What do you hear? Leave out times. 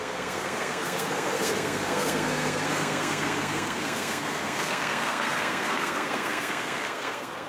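Street traffic.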